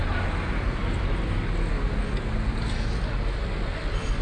Zhejiang Road, Zhabei District - on the street
Various sounds on the street, Traffic Sound, Bicycle brake sound, Trumpet, Brakes sound, Footsteps, Bicycle Sound, Motor vehicle sound, Binaural recording, Zoom H6+ Soundman OKM II